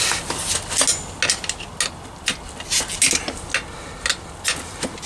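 Sharp metal clicks and clinks from a spanner being worked on the nut of a Ford Focus MK2 rear shock absorber, the shock held with locking pliers. The clicks come singly and unevenly, about one or two a second.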